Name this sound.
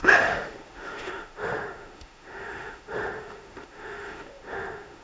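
footsteps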